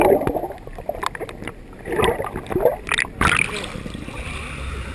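Shallow seawater sloshing and splashing around a camera held at the surface and dipped under, with a muffled underwater rush at first, a few sharp splashes in the middle, then a steady low wash.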